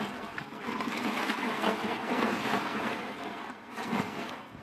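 Ice water sloshing and ice cubes clinking in a plastic cooler as a hand swishes a cleaned chicken carcass through the ice bath, chilling the fresh-butchered bird. The sloshing eases off near the end.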